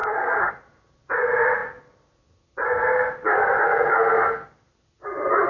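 A dog giving a series of drawn-out barks, five in all, the fourth held for about a second, with short silent gaps between them.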